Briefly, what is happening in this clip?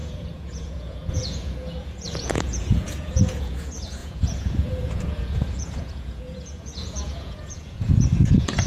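Small birds chirping repeatedly.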